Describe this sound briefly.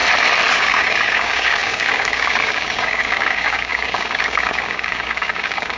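Breaded potato and rice balls deep-frying in a pot of hot oil.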